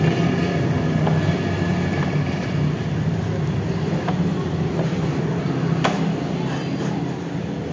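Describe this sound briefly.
Steady low background rumble, with a few sharp crackles as the paper lid of an instant-noodle cup is peeled back.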